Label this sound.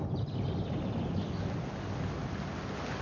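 rain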